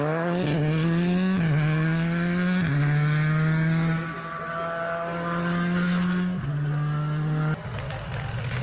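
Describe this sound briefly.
A rally car's engine accelerating hard through the gears, its pitch climbing and dropping back at each shift.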